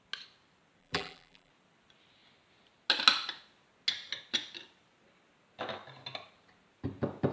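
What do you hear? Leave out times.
Irregular knocks and clatters in a stainless steel mixing bowl as pieces of butter are dropped in and a spatula is handled against the bowl.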